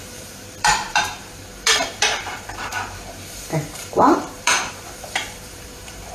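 A spoon knocking and scraping against a small frying pan as a sauce is spooned out of it, with about five sharp knocks in a loose, uneven rhythm.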